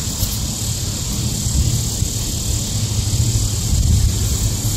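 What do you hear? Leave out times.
Outdoor ambience: a steady, high-pitched insect drone under an uneven low rumble.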